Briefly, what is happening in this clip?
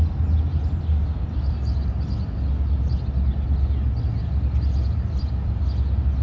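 The tail of a freight train rolling across a steel girder bridge.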